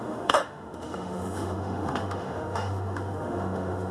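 A single sharp knock about half a second in, followed by a steady low hum with a few faint ticks.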